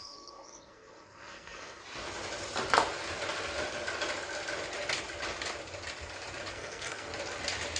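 Lego electric trains running on plastic track: a faint steady motor whirr with light scattered clicks of wheels and rail joints. It starts about one and a half seconds in, after a moment of near silence.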